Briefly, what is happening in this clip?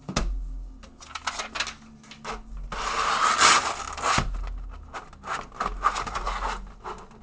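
Clear plastic blister trays of an action-figure package being handled and pulled apart by gloved hands: irregular rustling and scraping of plastic with scattered clicks.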